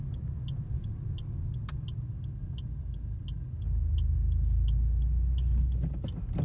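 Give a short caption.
Suzuki Swift Sport ZC33S's 1.4-litre turbocharged four-cylinder heard from inside the cabin, running at low city speed.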